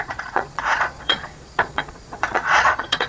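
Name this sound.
metal tools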